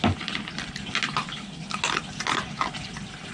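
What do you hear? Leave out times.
Red fox cub chewing dry food pellets: irregular sharp crunches, often several in quick succession, over a faint steady hiss.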